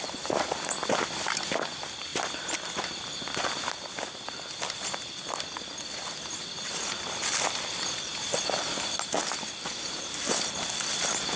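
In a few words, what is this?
footsteps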